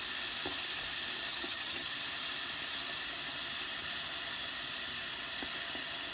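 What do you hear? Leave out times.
Tap water running steadily into a sink basin and splashing over a wristwatch lying by the drain.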